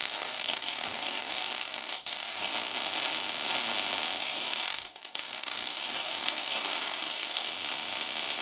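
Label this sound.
welder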